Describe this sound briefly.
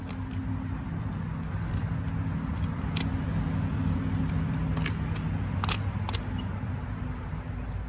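Knife blade carving and scraping into a dry, woody conch bracket fungus (Fomitopsis ochracea) hearth, with irregular crisp clicks and scrapes as the notch for a hand-drill fire is cut.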